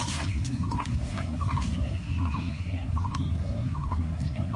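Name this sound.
bird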